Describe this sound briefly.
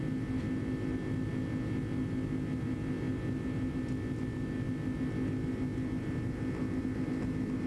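Cabin noise of a jet airliner climbing after take-off, heard beside its wing-mounted turbofan engine: a steady low drone with a constant hum in it.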